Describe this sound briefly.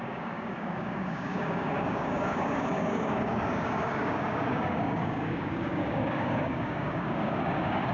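Boeing 787-9 jet airliner on landing approach passing close by with gear down, its engines giving a steady jet rush.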